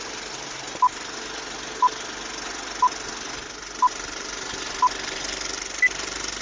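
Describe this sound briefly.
Vintage film-leader countdown effect: a film projector's steady clatter and hiss.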